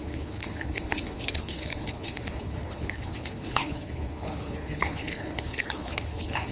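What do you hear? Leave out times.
Yorkshire terrier biting and chewing on a toothbrush as its teeth are brushed: faint, irregular small clicks and scrapes of teeth and bristles.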